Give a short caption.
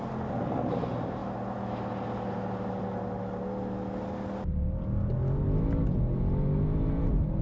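Audi RS 6 Avant's twin-turbocharged 4.0 V8 accelerating hard and passing by, its pitch climbing and dropping through several gear changes.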